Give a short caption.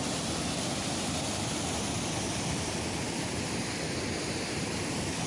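Water rushing steadily, a continuous even roar of a stream or outflow from a dammed lake.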